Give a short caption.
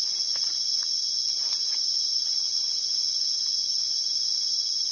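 Steady high-pitched chorus of night insects, crickets among them, calling without a break.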